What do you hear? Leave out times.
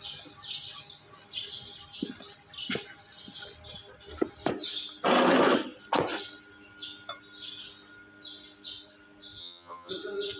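Irregular light metallic clicks and taps of hand tools working on a Perkins diesel engine block.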